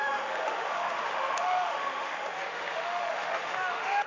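Ballpark crowd noise: steady applause and chatter from the stands as a run scores.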